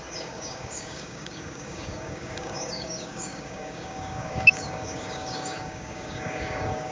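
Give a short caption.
Small birds chirping and tweeting over and over, over a steady hum that wavers slowly in pitch.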